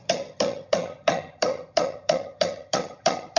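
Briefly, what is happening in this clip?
Claw hammer striking an old knife set into the rim of a steel tin can, driving the blade down to cut the can's top.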